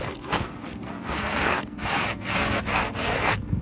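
Gritty scraping of an asphalt shingle being slid and pressed into place against the granule-coated roof shingles. It comes as several rubbing strokes, the longest and loudest in the second half.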